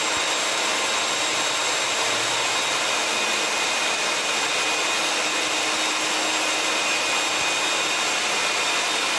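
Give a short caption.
Electric diamond core drill on a rig stand running steadily, its water-fed core bit cutting down into the floor: a constant motor whine over a grinding hiss.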